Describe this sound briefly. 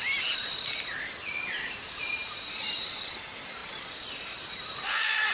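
Outdoor ambience with a steady high-pitched insect drone throughout.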